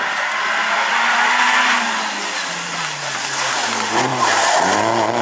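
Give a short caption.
Renault Clio rally car's engine coming on hard.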